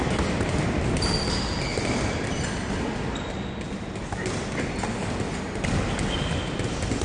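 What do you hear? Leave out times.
Boxing sparring in a ring: footsteps shuffling on the canvas with short, scattered sneaker squeaks and irregular thuds of gloved punches landing.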